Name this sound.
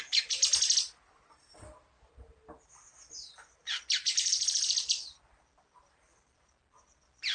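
songbird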